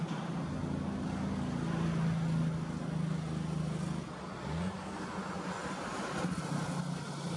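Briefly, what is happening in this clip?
Road traffic passing close by: a diesel truck and several cars driving past, engines running and tyres on the road, the engine pitch shifting as each vehicle goes by.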